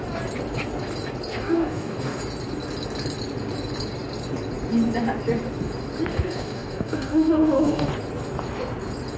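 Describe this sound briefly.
Soft coated wheaten terrier puppies playing with a small cat-toy ball that rattles and jingles as they carry and nose it across the floor.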